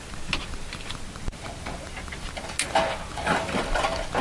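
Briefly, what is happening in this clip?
Hands working a bundle of vehicle wiring up against a wire loom: light ticks and rustling of wires and plastic.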